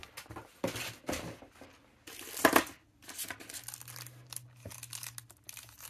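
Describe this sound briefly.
Clear plastic sleeves crinkling as sealed pens are picked up and handled, in short irregular rustles and light ticks.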